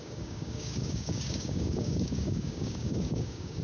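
Wind buffeting the microphone: an irregular, gusty low rumble that grows stronger about half a second in, with faint rustling over it.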